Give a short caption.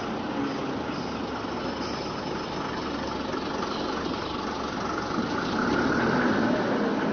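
Street traffic noise.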